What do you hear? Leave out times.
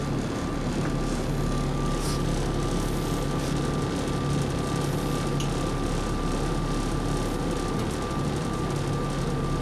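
Articulated transit bus's diesel engine running at a standstill, heard from inside the cabin as a steady low hum with a thin, steady high whine over it.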